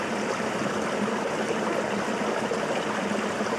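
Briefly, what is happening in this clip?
Steady rush of flowing water, like a stream running.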